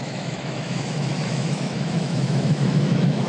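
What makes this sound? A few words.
jet engine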